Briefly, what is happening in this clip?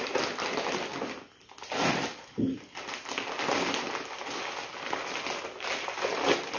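Sealed plastic bags of cooked jackfruit crinkling as they are handled and stacked into a freezer compartment. The rustling comes in irregular bursts with short pauses between them.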